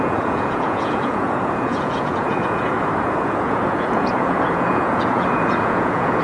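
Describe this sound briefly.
Steady background din of distant traffic, with faint, short, high bird chirps scattered through it.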